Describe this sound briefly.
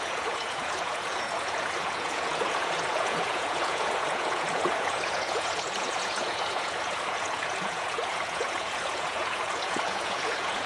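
River water flowing, a steady rushing sound.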